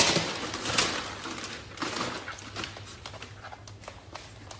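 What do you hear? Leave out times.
Piglets grunting, with knocks and rustles as one scrambles out of a cardboard gift box.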